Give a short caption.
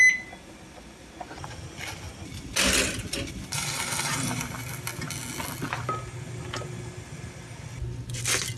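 Kitchen sounds of cooking with a stainless steel saucepan: scattered knocks and clatter of the pot and utensils, a quick run of clicks, and stretches of a steady low hum.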